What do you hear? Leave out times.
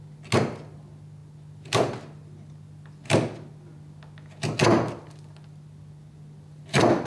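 Wood chisel pushed by hand, paring the waste of a cross halving joint.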